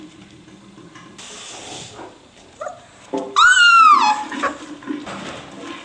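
Leonberger puppy giving one short high-pitched yelp about three and a half seconds in, its pitch arching up and then falling away. Softer rustling of puppies moving on newspaper bedding comes before it.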